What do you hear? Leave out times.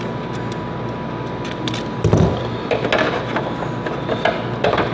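Hard plastic clicking and knocking as a patch piece cut from printer plastic is pressed and worked into a gap in a cracked plastic sign panel. The clicks come scattered and irregular.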